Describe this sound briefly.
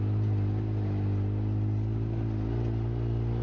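Polaris off-road vehicle engine running under steady throttle.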